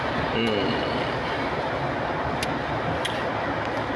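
Steady road and engine noise inside a moving car's cabin. A brief voice sound comes about half a second in, and two faint clicks come in the second half.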